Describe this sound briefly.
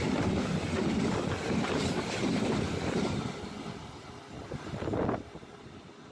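A freight train of covered hopper wagons, a fertilizer train, passing through the station at speed. It comes in with a steady whine.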